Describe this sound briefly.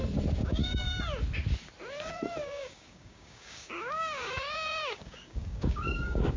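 Young kittens mewing: several short, high mews, each rising and falling in pitch.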